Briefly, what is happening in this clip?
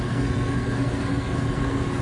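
A steady mechanical hum, even in pitch and level, with a low drone and a few constant higher tones.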